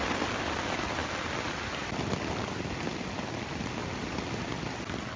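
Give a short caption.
Heavy rain pelting a tent: a dense, steady hiss with scattered sharp drop hits.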